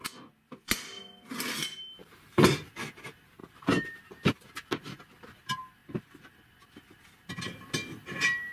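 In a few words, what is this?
arc welding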